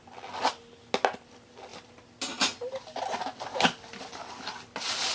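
A mystery box's packaging being opened by hand: scattered clicks and scrapes, then paper and packing rustling from about two seconds in, loudest near the end.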